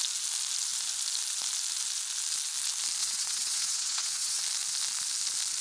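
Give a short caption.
Thick veal hamburger patty frying in butter in a very hot cast-iron pan: a steady, loud sizzle with scattered small pops.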